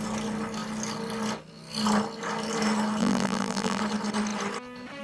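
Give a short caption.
Jet 1221VS wood lathe running with a steady hum while a steel turning tool cuts into the face of the spinning wooden blank, giving a continuous rasping scrape.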